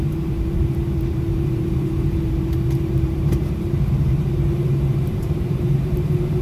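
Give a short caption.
Airbus A319 turbofan engines heard from inside the cabin over the wing.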